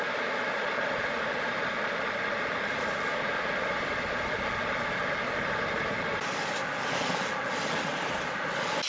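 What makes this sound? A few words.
chainsaw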